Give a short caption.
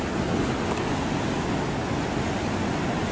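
Tsunami floodwater surging and churning: a steady, even rush of water.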